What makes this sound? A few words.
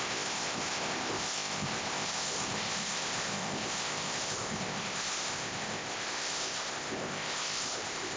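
boat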